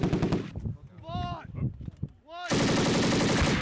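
Belt-fed 7.62 mm M240 machine gun firing bursts. One rapid, even burst ends under a second in; after a short pause, a louder, denser burst about a second long comes near the end.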